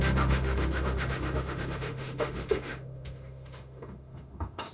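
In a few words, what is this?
sanding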